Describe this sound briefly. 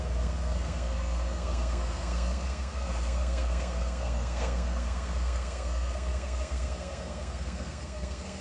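Long-reach excavator's diesel engine running steadily with a low drone.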